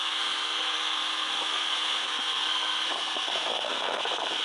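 Tiller-steered outboard motor on a small open boat running at speed, with a steady hum under a loud rush of wind and water. In the last second and a half a quick run of knocks and bumps comes in over it.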